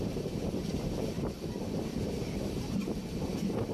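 Passenger train's coaches passing close by: a steady rumble of wheels on rails with a few faint clacks, and wind buffeting the microphone.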